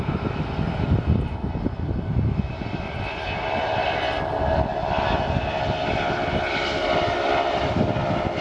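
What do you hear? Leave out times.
Boeing 757's twin turbofan engines at takeoff thrust as the jet accelerates down the runway to rotation.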